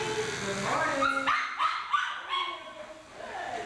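Small dogs barking, a quick run of short, high-pitched barks between about one and three seconds in.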